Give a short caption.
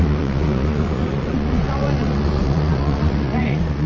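Street traffic.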